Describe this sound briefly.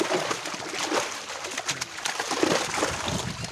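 Large fish thrashing in shallow water, crowded inside a drawn-in fishing net, making a run of short, irregular splashes.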